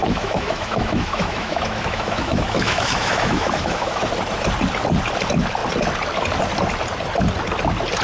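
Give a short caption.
Water slapping and knocking against a plastic fishing kayak's hull in irregular strokes.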